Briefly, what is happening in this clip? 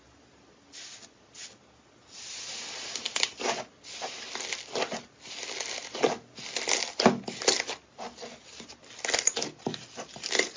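Slime being squeezed, kneaded and stretched by hand, with dense crisp crackling and popping as trapped air bursts.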